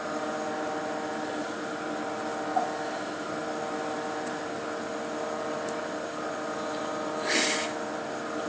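Steady electrical hum of lab equipment, several steady tones together, with a faint click about three seconds in and a short hiss about seven and a half seconds in.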